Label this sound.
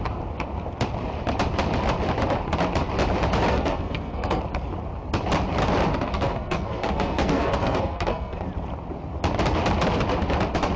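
fireworks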